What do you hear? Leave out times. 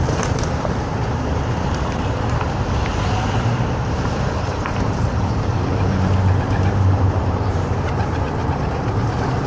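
Feral pigeons feeding on rice on a window ledge: scattered pecking taps and wing flutters with low cooing, over a steady low background rumble.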